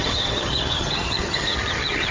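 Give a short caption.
Natural outdoor ambience.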